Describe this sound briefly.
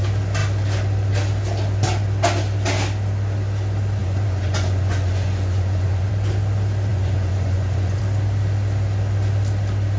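A stainless steel pot of water spinach boiling on the stove: a steady low hum with scattered clicks, pops and metallic clinks from the pot.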